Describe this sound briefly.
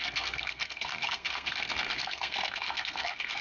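A whisk beating raw eggs in a glass bowl: fast, even strokes of wet slapping, with the wires clicking against the glass.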